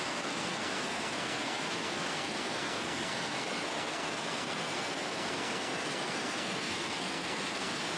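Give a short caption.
The Uruguay River's whitewater rushing through a narrow rock gorge: a steady, unbroken roar of churning rapids.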